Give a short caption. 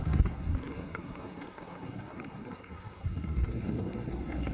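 Nordic touring skate blades gliding over clear lake ice, a continuous low rumbling hiss with wind buffeting the microphone.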